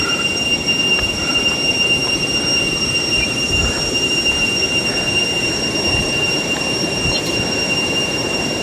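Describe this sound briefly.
Rushing river water under a steady high-pitched whine of two held tones.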